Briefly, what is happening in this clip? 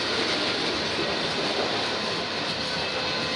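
Union Pacific freight cars rolling past at close range: a steady rush of steel wheels on the rails that eases slightly as the last car goes by.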